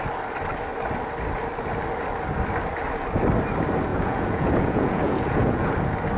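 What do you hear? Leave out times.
Wind buffeting the microphone of a bike-mounted action camera while cycling, a steady rushing noise with tyre and road rumble underneath.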